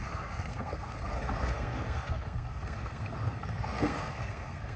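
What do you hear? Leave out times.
Wind buffeting the microphone over open water.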